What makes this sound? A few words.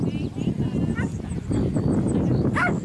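horse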